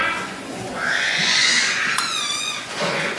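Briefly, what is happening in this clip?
A young child's high-pitched squealing vocalizations: a few short, wavering calls.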